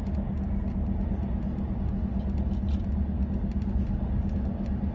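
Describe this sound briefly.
Cabin noise of a Volvo B11RT coach cruising at motorway speed: a steady drone from its six-cylinder diesel, with tyre and road rumble and a constant hum.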